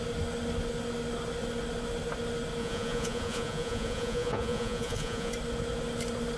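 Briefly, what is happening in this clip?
Stone chess pieces clicking now and then as they are set down on a marble chessboard, over a steady electrical hum.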